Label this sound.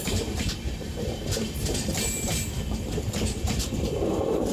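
passing train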